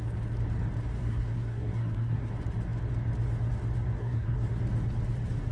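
Opel Astra 1.4 turbo petrol engine (A14NET) at about 3,000 rpm, heard from inside the cabin as a steady low drone under road and wind noise, accelerating gently from about 130 to 140 km/h. This is the road test after the turbo work that cleared its P0299 underboost fault.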